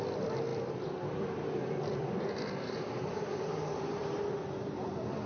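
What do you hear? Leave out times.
V8 dirt-track race sedans running laps together, several engines rising and falling in pitch as the cars accelerate and lift around the oval.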